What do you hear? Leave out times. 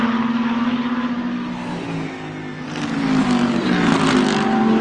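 Race car engines as several GT endurance cars go past one after another.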